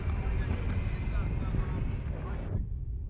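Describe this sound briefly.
Electric skateboard rolling over a concrete path.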